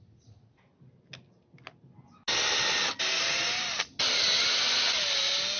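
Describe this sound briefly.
Small electric drill boring a hole through a PVC end cap.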